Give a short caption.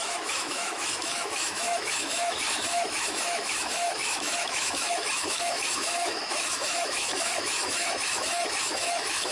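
Small UV flatbed printer running a print job on wooden golf tees: the printhead carriage shuttles over the bed with a steady mechanical whir and fine rapid ticking.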